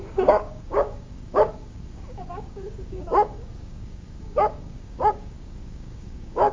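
A puppy barking: seven short barks at uneven intervals.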